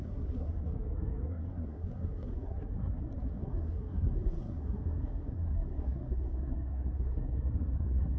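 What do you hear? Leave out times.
A car driving along a road: a steady, low rumble of road and engine noise.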